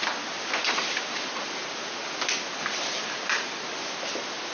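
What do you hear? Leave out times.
Scattered light taps, clicks and rustles of a marker, ruler, scissors and fabric being handled on a tabletop while a dog-clothes pattern is marked out on a t-shirt.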